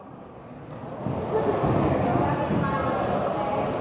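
Background voices of spectators and coaches talking in a large, echoing gymnasium, no words clear. The sound drops sharply right at the start and builds back up about a second in.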